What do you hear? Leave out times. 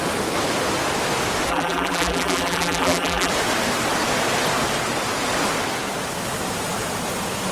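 Spring water rushing through a rocky stone channel and tumbling over small cascades.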